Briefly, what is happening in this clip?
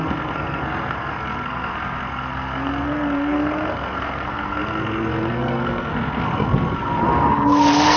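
A car's engine revving up and easing off again and again as it accelerates and brakes through an autocross cone course.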